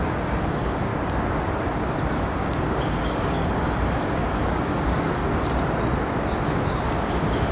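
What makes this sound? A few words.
bird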